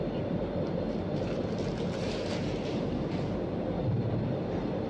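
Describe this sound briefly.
A steady mechanical hum of running room equipment.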